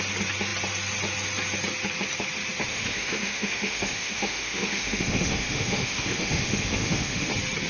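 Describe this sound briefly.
Automatic radial-component lead-forming machine with a vibratory bowl feeder running: a steady hiss and dense, rapid clicking and rattling of parts and tooling.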